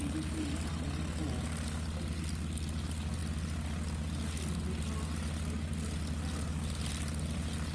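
Boeing Stearman wingwalking biplane's piston engine idling steadily on the ground, a constant low drone.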